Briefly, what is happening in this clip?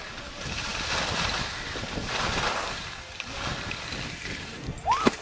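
Wind buffeting the microphone and skis hissing over groomed snow during a fast downhill run, swelling and fading in waves.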